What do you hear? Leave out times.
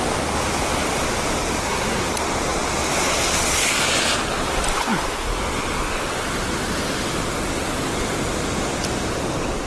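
Ocean surf breaking and washing through shallow whitewater.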